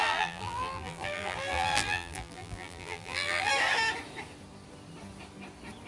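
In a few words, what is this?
chicken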